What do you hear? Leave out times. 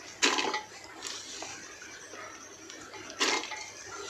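Soaked kidney beans being handled by hand in water and an aluminium pressure cooker.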